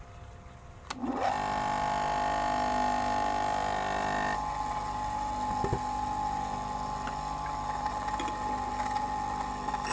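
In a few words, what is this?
bench grinder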